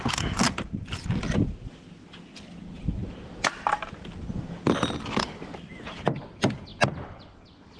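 Rotted wood fascia being pried and pulled off an eave by hand, the soft wood cracking and snapping in irregular sharp knocks.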